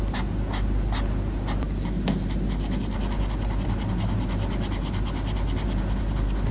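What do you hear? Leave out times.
Pen and marker tips scratching on lined paper: a few separate pen strokes.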